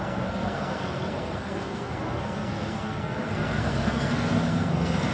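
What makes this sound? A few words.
vehicle engine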